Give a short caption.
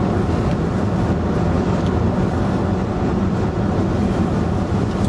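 Steady tyre and road noise heard inside a 2011 VW Tiguan's cabin at highway speed, an even low rumble.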